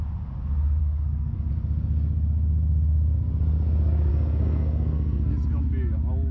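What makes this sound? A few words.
car engine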